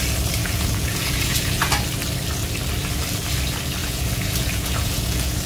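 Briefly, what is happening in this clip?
Whole sea bass sizzling and crackling steadily as they shallow-fry in hot oil in a nonstick frying pan, with a steady low hum beneath.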